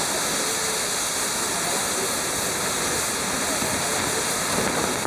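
Steady hissing rush of the gerbs (fountain fireworks) driving a spinning Maltese ground-firework wheel, with a few sharp crackles near the end.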